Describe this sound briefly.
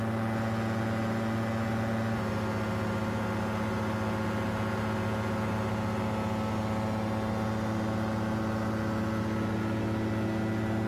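Caprice 21 ultralight aircraft's engine and propeller droning steadily in cruise, heard from inside the cockpit with wind noise.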